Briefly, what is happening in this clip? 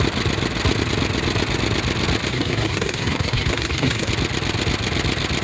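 Ford 4.6-litre single-overhead-cam V8 fitted with a desmodromic springless valvetrain, running steadily on an engine stand with its valve covers off and the cams and rocker arms exposed.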